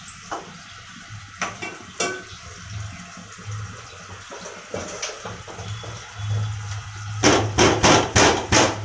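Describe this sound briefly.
Kitchen work at a gas stove.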